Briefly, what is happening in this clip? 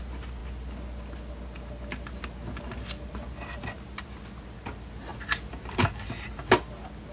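Scattered sharp clicks and light knocks of a plastic front panel and its circuit board being handled and fitted back onto a bench power supply's chassis.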